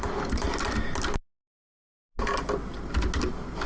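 Clatter of computer keyboard keys being pressed, a quick run of separate clicks, cut by about a second of dead silence midway.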